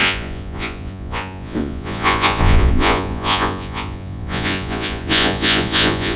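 A hand tool turning door bolts: short, irregular scraping strokes with light metal clicks as the hardware is snugged up, and a dull knock against the door panel about two and a half seconds in.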